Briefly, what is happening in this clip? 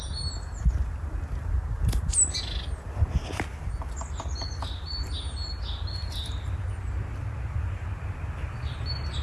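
Songbirds singing in a pine forest.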